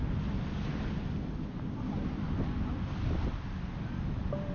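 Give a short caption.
Wind buffeting the microphone in a steady low rumble, over the soft wash of small waves at the shoreline.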